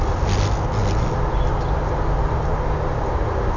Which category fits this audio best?
Soundscapes > Nature